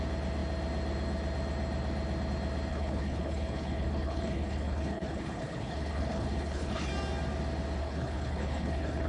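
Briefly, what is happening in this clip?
Canadian-built M4 class diesel locomotive.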